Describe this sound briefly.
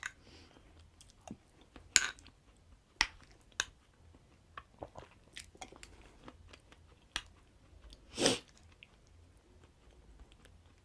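Close-miked eating of rice kheer: wet chewing and lip smacks, with a metal spoon clicking and scraping against a small glass bowl.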